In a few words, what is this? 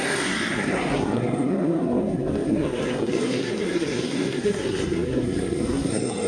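jet turbine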